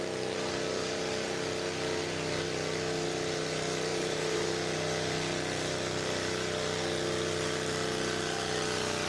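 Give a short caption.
Stock V-twin garden tractor engine running at steady high revs under load, pulling a weight sled.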